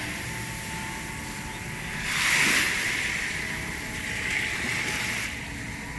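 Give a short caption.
Small waves washing up on a sandy beach.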